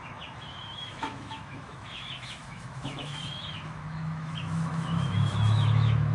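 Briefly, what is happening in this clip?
Young chickens giving many short, high chirps and soft clucks while preening, with some rustling of feathers.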